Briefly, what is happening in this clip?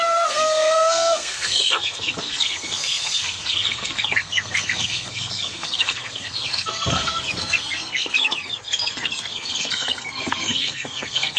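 A flock of chicks and young chickens peeping and cheeping constantly in high-pitched calls.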